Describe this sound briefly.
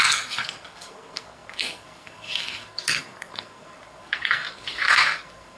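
A clear plastic zip bag crinkling while small plastic toy car parts rattle and clatter inside it as hands rummage through.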